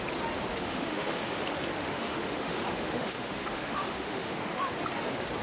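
Steady rush of flowing water in a shallow stream, an even noise without pauses.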